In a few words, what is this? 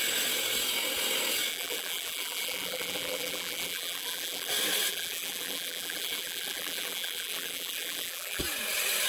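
angle grinder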